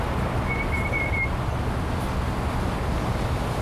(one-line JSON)
{"title": "Xikou, Tamsui Dist., New Taipei City - Grove", "date": "2016-11-21 15:55:00", "description": "Grove, Bird calls, Sound of the waves\nZoom H2n MS+XY", "latitude": "25.24", "longitude": "121.45", "timezone": "Asia/Taipei"}